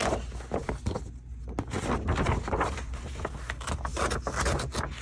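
A glossy page being torn out of a paperback book along its binding: paper crackling and ripping in many short, irregular tears, with a couple of sharper snaps near the start.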